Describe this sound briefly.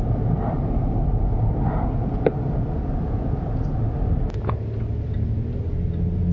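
Vehicle engine and road noise heard from inside the cabin while driving: a steady low rumble.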